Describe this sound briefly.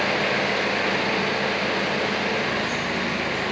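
Forklift engine running at a steady speed with a low hum.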